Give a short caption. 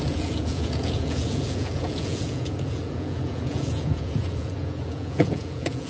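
Car engine running during slow driving in town traffic, heard from inside the cabin, its pitch rising and falling as the car speeds up and slows.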